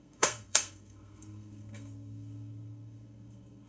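Two sharp clicks about a third of a second apart, then a steady low hum.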